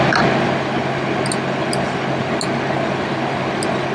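Sparse computer mouse clicks over quiet room tone: one sharper click just after the start, then four faint light clicks spread over the next few seconds.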